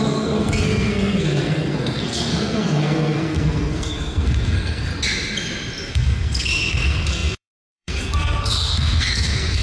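Sounds of a basketball game in a gym: sneakers squeaking on the court and a ball being dribbled, over voices in the hall. The sound cuts out completely for about half a second three quarters of the way through.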